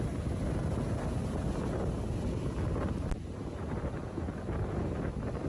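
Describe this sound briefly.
Strong, gusty storm wind from Hurricane Eta buffeting the phone microphone, with breaking surf underneath.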